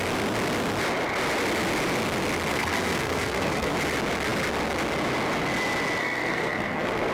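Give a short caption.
Loud, steady rush of wind on the microphone of a camera riding a fast zipline descent.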